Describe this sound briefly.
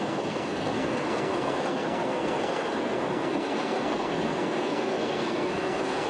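Locomotive horn on a Norfolk Southern local freight led by EMD yard switchers.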